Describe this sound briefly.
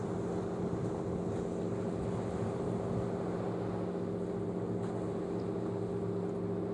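Boat engine running steadily, a low drone of several steady tones.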